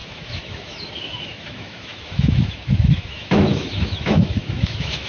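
A few short, falling bird chirps over a steady outdoor hiss, with several low rumbling thumps from about two seconds in that are the loudest part.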